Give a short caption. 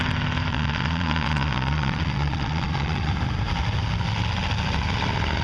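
Engines of lifted 4x4 pickup trucks running hard as they drive through a mud pit, the engine pitch rising and falling several times.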